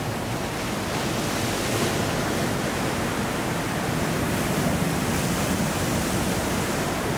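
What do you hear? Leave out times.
Ocean surf washing in over sand and around rocks: a steady rush of breaking waves that swells and eases slowly.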